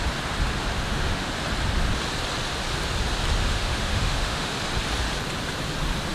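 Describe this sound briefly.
A steady, even outdoor hiss with no distinct events.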